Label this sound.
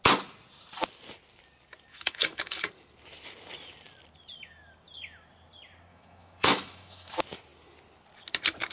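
air rifle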